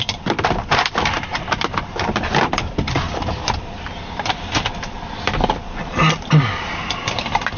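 Irregular clicks, taps and knocks of hand tools and plastic dashboard trim being handled around the steering column of a Chevrolet pickup during an instrument cluster swap.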